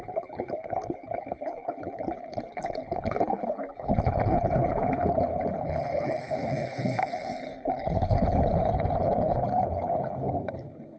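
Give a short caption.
River current rushing and gurgling, heard underwater through a GoPro's waterproof housing.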